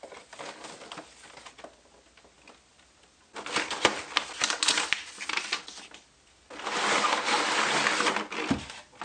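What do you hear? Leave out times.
Cardboard shipping box being cut open and unpacked by hand: packing tape slit and torn, cardboard flaps scraping and packaging rustling, in dense crackling bursts.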